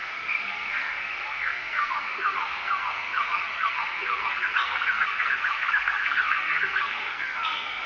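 Forest ambience: many quick, falling chirps, busiest midway, over a steady high hum.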